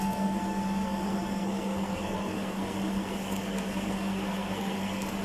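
Steady low machine hum with a fainter, higher steady tone over it, and a few faint clicks.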